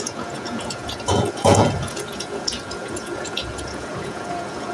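A thick coconut-milk sauce simmering in an open pan, with small bubbling pops and ticks throughout. A single louder knock comes about one and a half seconds in.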